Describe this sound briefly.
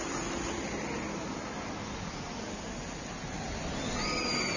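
Street traffic noise with cars passing.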